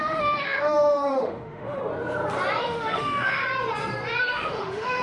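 Young children's high-pitched voices, shouting and squealing in play, with long falling and rising swoops in pitch.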